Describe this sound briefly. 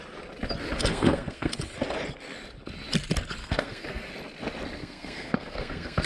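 Santa Cruz Bronson mountain bike descending a rocky trail: a continuous clatter of tyres over rocks with chain and frame rattle, over a low wind rumble on the microphone.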